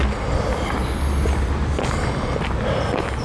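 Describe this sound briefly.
Footsteps on a gravel path over a steady low rumble, with scattered sharp clicks.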